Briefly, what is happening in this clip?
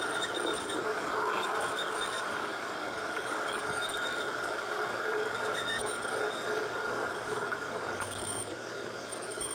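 LGB G-scale model streetcar running along garden-railway track.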